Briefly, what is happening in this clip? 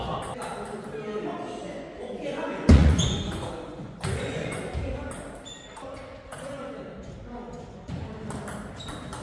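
Table tennis rallies: the celluloid ball clicks sharply off the rubber paddles and the table in quick back-and-forth exchanges, ringing in a reverberant hall.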